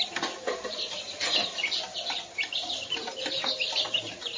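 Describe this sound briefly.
Month-old kampung chicks (Indonesian native chickens) peeping and clucking, with many short, scattered calls, some gliding in pitch, and a few brief knocks.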